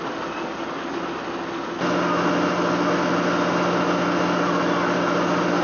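A motor engine running steadily, a constant low hum over a noisy wash, that jumps louder about one and a half seconds in and holds steady.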